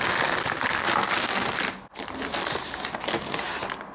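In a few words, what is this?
plastic bag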